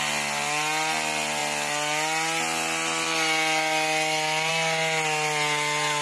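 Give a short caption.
Stihl two-stroke chainsaw.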